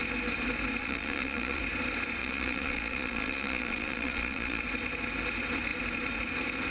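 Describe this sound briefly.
Dirt-track modified race car's engine heard from a camera mounted on the car, running loudly with a heavy low rumble while it rolls out of the pits.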